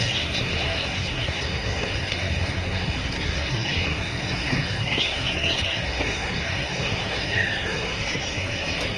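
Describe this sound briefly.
Small birds chirping and twittering in short calls throughout, over a steady low background noise.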